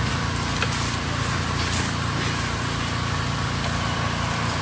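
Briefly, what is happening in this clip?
A small cart engine running steadily while it tows a loaded tiger transport cage along a gravel drive.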